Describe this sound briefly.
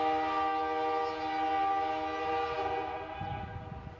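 A diesel freight locomotive's air horn sounds a chord of several tones in a series of blasts: a long one, a short one, another.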